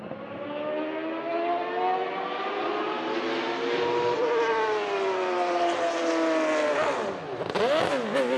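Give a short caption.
Racing car engine revving hard, its pitch climbing and dropping again and again as it accelerates and slows.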